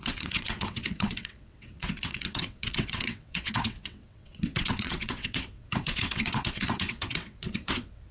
Sound effects > Objects / House appliances
Keyboard typing 01
I typed on my Logitech MK370 keyboard at my desk. Desk is made from pressed wood with plastic cover on top. - Quality: bit of reverb from the lack of sound-proofing.